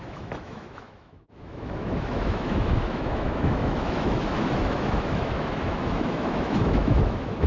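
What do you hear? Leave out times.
Whitewater rushing and churning around a kayak running creek rapids, with the splash of paddle strokes and water buffeting the camera's microphone.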